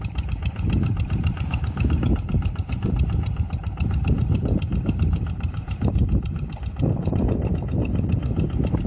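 Quick G1000 two-wheel hand tractor's engine running hard under heavy load, a steady rapid pulsing beat, as it ploughs through deep, flooded paddy mud.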